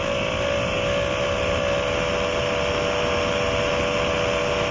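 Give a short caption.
A 5-inch FPV quadcopter's four 2307 2400kv brushless motors and propellers whining steadily, heard from the camera mounted on the drone, over wind rush.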